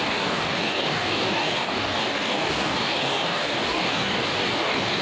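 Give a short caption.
Shallow, fast-flowing river rushing and churning around waders' legs: a loud, steady water noise.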